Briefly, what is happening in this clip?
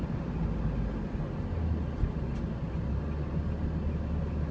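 Car engine and road noise heard from inside the cabin as the car drives slowly: a steady low rumble whose pitch shifts now and then.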